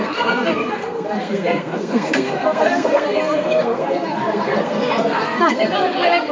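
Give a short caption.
Many children's voices chattering and talking over one another in a large hall. The chatter dips briefly.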